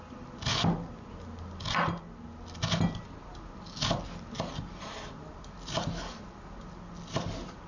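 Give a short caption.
Chef's knife slicing a vegetable into thin strips on a bamboo cutting board.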